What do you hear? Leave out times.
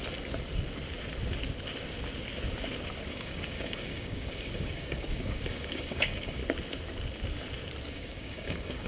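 Mountain bike riding fast down a dirt forest trail.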